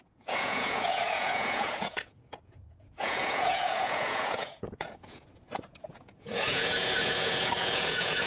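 Vertical bandsaw cutting through stainless steel exhaust tubing in two short cuts, then a belt grinder running steadily and louder from about six seconds in.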